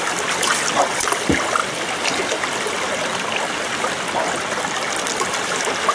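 Sespe Creek running steadily, a continuous rushing of flowing water. A few short sharp clicks or knocks come about a second in.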